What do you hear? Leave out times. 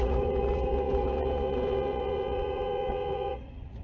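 Steady road and engine noise of a car driving on a highway, heard from inside the car.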